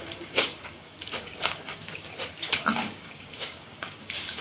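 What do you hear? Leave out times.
A person chewing and biting mouthfuls of rice and side dishes eaten by hand, with many small irregular clicks.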